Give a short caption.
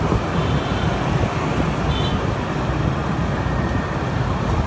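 Steady traffic noise from riding a motor scooter through dense motorbike traffic: engines and road noise, with no single sound standing out.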